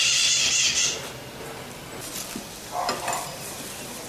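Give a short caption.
Handheld angle grinder cutting into the steel of a forged knife blade clamped in a vise.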